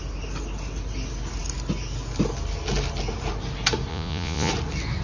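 Metal tongs and a kitchen knife clicking and scraping against each other and the chopping board while cutting grilled pork belly: several short sharp clicks spread over a few seconds, over a steady low background noise.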